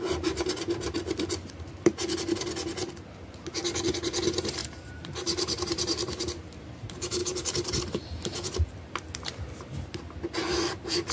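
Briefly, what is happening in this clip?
Scratching the coating off an Ohio Lottery $10 Ultimate Cash scratch-off ticket.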